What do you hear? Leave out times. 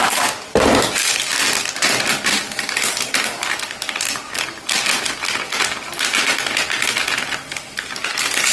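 Crinkling and rustling of a cardboard spice box and the foil sachet inside it being opened and shaken out over a bowl.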